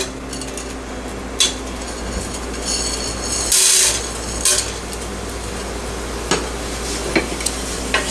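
Whole garam masala spices dropped into hot ghee and oil, sizzling steadily, with a few sharp sizzle bursts, the loudest about four seconds in. Near the end a wooden spatula stirs the spices in the pot with quick clicks and scrapes.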